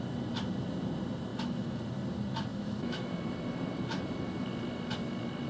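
Car's indicator flasher ticking steadily about once a second, over a low steady hum.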